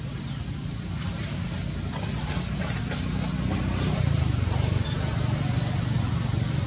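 Steady high-pitched insect drone from the forest canopy, over a continuous low rumble.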